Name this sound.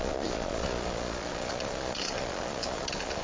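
oil can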